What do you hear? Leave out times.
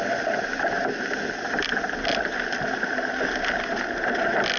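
Steady rush of wind and water along a sailboat's hull as it sails hard under spinnaker, heeled far over in a gust, with a few sharp knocks from the boat now and then.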